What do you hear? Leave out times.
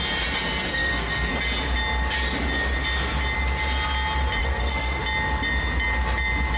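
CSX GE diesel-electric locomotives running on the move as they roll past and pull away. There is a steady low engine rumble and rail noise, with a steady high-pitched ring over it.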